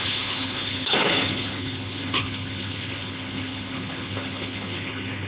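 Metal spatula stirring cluster beans and watery masala in a metal kadhai, with a sharp clank about a second in as it knocks the pan and a lighter click a little later, over a steady hiss of the pan heating on a high gas flame to come to the boil.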